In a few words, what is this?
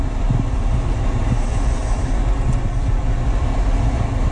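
tongs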